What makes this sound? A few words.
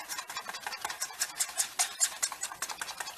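whisk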